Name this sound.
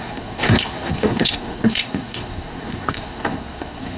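gecko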